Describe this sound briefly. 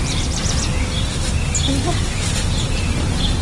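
Outdoor farmyard ambience: a steady low rumble.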